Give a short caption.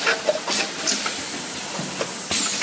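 Four-lane pneumatic cup filling and sealing machine running.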